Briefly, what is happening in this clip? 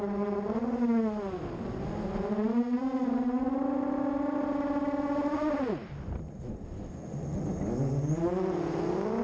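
Whine of the ZMR250-clone quadcopter's four RCX 2205 2300 kV brushless motors and propellers, heard from the on-board camera, its pitch wavering up and down with the throttle.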